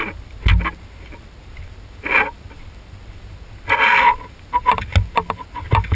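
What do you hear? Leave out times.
Handling noise from a hand-held action camera carried at arm's length while walking: irregular knocks, taps and rubs, coming in clusters, with footsteps on a dirt road.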